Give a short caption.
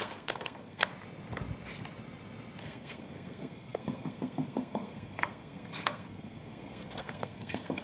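Rustling of a paper guar gum pouch being opened and closed, with light clicks and taps of a small measuring spoon.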